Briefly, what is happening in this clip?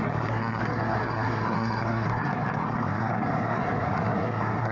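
Steady low drone of an idling diesel railcar engine.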